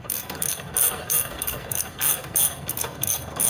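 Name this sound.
ratchet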